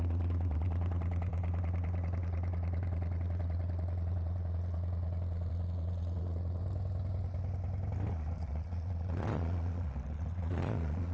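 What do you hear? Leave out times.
2006 Harley-Davidson Dyna Wide Glide's fuel-injected Twin Cam 88 V-twin idling steadily through aftermarket Screaming Eagle mufflers.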